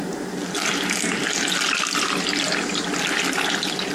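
Water poured from a glass jar into a slow cooker crock, trickling faintly onto a beef roast and sliced mushrooms, starting about a second in.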